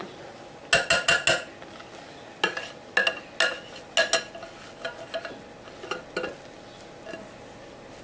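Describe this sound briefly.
Metal wire whisk clinking against a glass mixing bowl while beating thick pancake batter.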